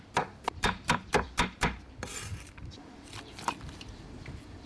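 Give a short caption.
Kitchen knife slicing cucumber on a wooden cutting board.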